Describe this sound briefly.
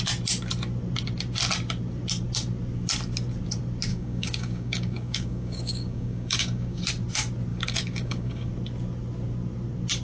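Loose cartridges being pressed one by one into an M1 Garand's internal magazine without an en-bloc clip: irregular sharp metallic clicks of brass cases against each other and the steel receiver.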